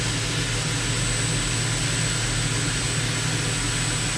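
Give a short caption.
CNC mill's half-inch Kennametal HARVI III end mill cutting Monel 400 under flood coolant: a steady, even cut with a thin high whine over it. It is a full-depth roughing pass with a light radial step-over.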